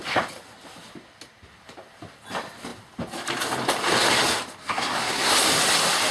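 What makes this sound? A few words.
fabric rustling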